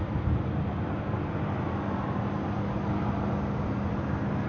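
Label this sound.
traffic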